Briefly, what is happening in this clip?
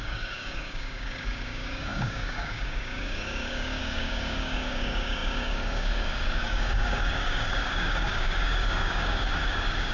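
A vehicle running along the road with heavy wind rumble on the microphone.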